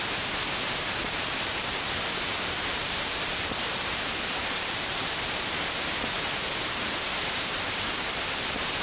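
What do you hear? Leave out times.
Loud, steady static hiss like white noise, unchanging throughout.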